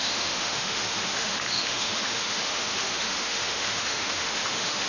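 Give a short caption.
Gentle rain falling steadily: an even, unbroken hiss of many small drops, with no thunder or breaks.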